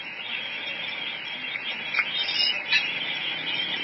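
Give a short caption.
Audio of a low-quality phone recording of a night-time fire at a strike site.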